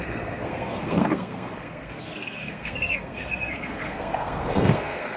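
Steady hum of road traffic, with two brief louder low bumps about half a second in and near the end. A bird gives a wavering, warbling call in the middle.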